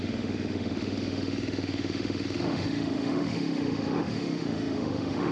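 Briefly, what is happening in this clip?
2023 Kawasaki KLX230SM's air-cooled single-cylinder engine idling loudly through a newly fitted Norifumi Trex SS aftermarket exhaust, shortly after a cold start.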